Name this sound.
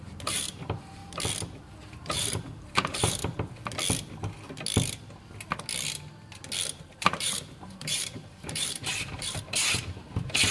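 ratchet wrench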